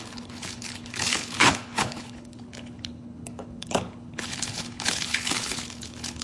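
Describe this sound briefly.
Plastic bubble mailer crinkling and rustling as it is cut open with scissors and a plastic-wrapped tablet case is pulled out, with a few sharp snips.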